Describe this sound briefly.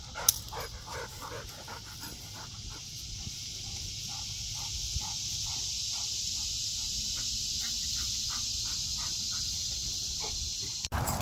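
A dog panting in quick, rhythmic breaths.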